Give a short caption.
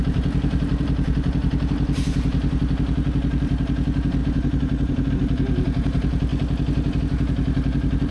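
Kawasaki Ninja 400's parallel-twin engine idling steadily at an unchanging pitch.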